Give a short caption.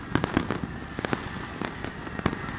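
Fireworks display: a continuous run of bangs and crackling as shells burst, with a faint steady high tone underneath.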